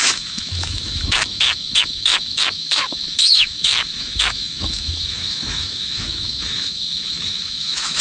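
Insect chorus, a steady high trill throughout. Over it comes a run of about ten sharp smacks close to the microphone, around three a second, from about one to four seconds in.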